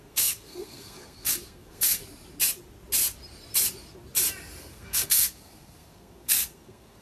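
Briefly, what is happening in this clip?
Aerosol spray paint (Rust-Oleum 2X Ultra Cover) applying a top coat to hanging metal clamps.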